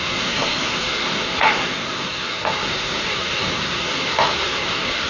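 Kitchen knife cutting through a banana and knocking on a wooden cutting board: a faint tap, then three sharp knocks spaced unevenly a second or more apart, over a steady hiss.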